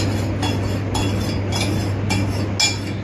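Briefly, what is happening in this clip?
Steel tumbler clinking against metal as yogurt paste is poured and tipped out of it into a pan of curry: a string of irregular sharp metallic clinks.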